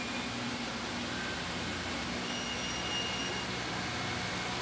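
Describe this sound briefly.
Slow traffic wading through a flooded road: car, scooter and auto-rickshaw engines running and tyres churning through the water, under a steady wash of noise.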